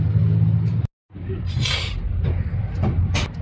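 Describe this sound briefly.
Metal clinks of a wrench working on engine fittings over a steady low hum, with a few short noisy scrapes and rattles.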